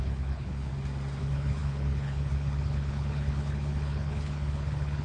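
Tourist tram's engine running steadily, heard from aboard as a low drone, its tone firming a little about a second in.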